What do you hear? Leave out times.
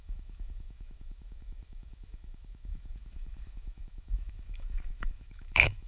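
Saarloos wolfdog panting rapidly as it walks, heard close on its body as an even, low, gurgling rhythm.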